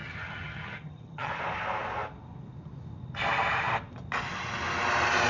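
Trumpet played with extended technique: unpitched air blown through the horn in four hissing breaths, each under a second except the last, which is the longest and loudest at about a second and a half. A faint low rumble lies steadily underneath.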